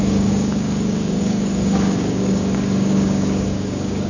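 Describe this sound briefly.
A steady low hum, with a few faint soft clicks over it.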